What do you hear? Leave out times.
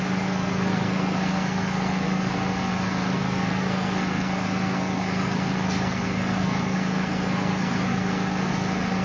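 A small engine or motor running steadily, a constant drone with a low hum.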